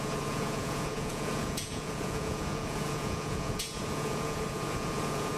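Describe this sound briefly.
Hammer striking a steel drift held against the housing of a vane air compressor airend.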